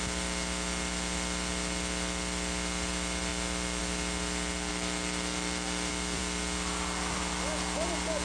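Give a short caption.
Steady electrical hum with many evenly spaced overtones, a buzz on the recording's audio track with no game sound coming through.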